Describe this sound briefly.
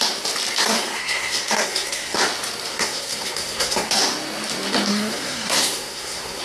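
A dog and a cat scuffling around a cardboard box on a tile floor: irregular clicks, taps and scrapes of claws and paws on the tiles and of the box being batted and nudged.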